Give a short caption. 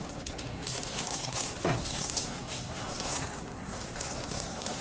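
Soft rustling and crackling of hands moving over hair and skin.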